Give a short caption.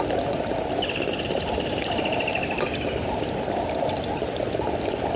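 Steady outdoor ambience of water dripping and pattering, with many small scattered ticks over a dense low background.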